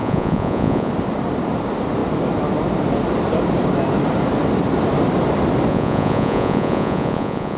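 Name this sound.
ocean waves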